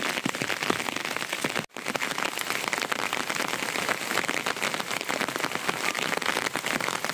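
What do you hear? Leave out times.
Steady rain falling on slate and corrugated-metal roofs and wet ground, a dense even hiss of drops.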